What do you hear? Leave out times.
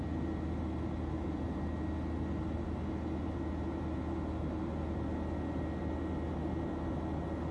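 Steady jet engine drone and rushing airflow inside the cabin of a Boeing 737-800 in flight, from its CFM56 turbofans: a constant deep rumble with several steady tones held over it.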